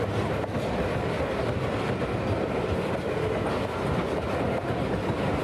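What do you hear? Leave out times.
Freight train cars rolling past steadily, steel wheels on rail, with light clicks from the wheels running over the track.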